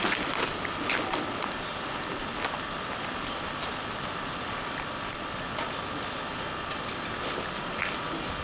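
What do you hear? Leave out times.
Crickets chirping.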